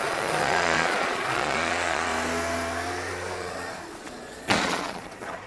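Moped scooter pulling away: its small engine revs, dips briefly and revs up again, then fades as it rides off. About four and a half seconds in, a single sharp knock.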